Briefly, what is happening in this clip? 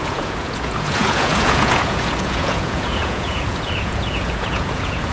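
Wind buffeting the microphone over water washing along a Stellar S18 G2 sea kayak's hull.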